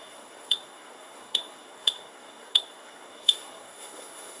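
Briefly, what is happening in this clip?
Geiger counter clicking at random, uneven intervals, each click one detected radiation count.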